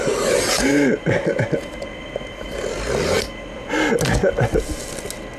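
Hands rubbing and sliding over a cardboard jersey box as its lid is worked open, with a few sharp taps and knocks on the cardboard, the loudest a little over four seconds in.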